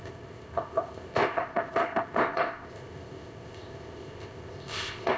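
Chef's knife chopping soft roasted aubergine on an end-grain wooden board. About half a second in comes a short run of knocks, then a pause. Near the end a fast, even chopping rhythm of several strokes a second starts, each stroke with a slight ring from the blade.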